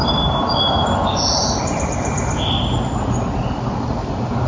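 Songbirds calling: a string of short, high whistled notes and chirps over a steady low background noise.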